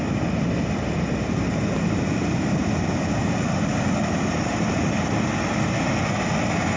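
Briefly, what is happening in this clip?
Cat 160K motor grader's diesel engine running steadily under load while its blade scrapes and spreads gravelly soil. The sound grows gradually louder as the grader draws near.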